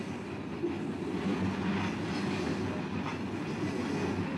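Iron ore train rolling along, heard from on board an open ore wagon: a steady low rumble of the wagons with a few faint knocks.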